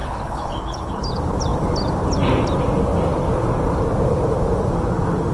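A bird calling: a quick run of short, high chirps, each sliding downward, in the first two and a half seconds, over a steady low outdoor rumble.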